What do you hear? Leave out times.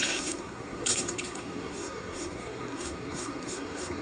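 Hammer blows on steel at the anvil while a knife is being forged.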